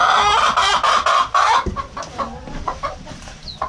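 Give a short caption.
A flock of chickens clucking and calling.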